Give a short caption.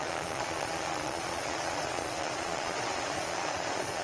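Steady cabin noise of a Boeing 737-800 at cruise altitude: the even rush of air along the fuselage and the drone of its jet engines, with a few faint steady hums under it.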